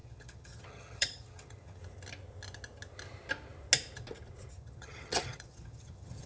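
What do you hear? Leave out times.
Wrench clinking and clicking against the brake line fittings on a master cylinder as the lines are loosened, in irregular metal taps.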